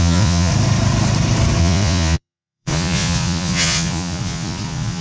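Steady low outdoor rumble, cut off by a brief dead-silent dropout a little before halfway, then resuming more quietly, with a short rustling scrape about a second after the gap.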